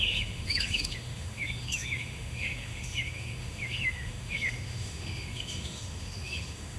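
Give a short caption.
Nature ambience of crickets chirping in an even pulse and small birds twittering, over a steady low rumble.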